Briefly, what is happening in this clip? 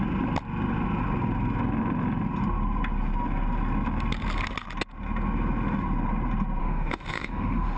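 Mini swamp buggy's engine running steadily under load as the buggy drives. A few sharp knocks, with brief dips in the engine sound, come in the later part.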